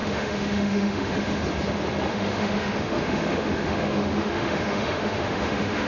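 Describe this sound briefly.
Loaded covered hopper cars of a freight train rolling past: a steady rumble of steel wheels on rail with a continuous low hum.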